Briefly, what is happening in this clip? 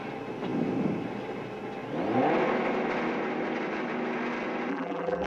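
Subaru Impreza WRX STi rally car's turbocharged flat-four engine running near idle with short throttle blips, heard from inside the cabin.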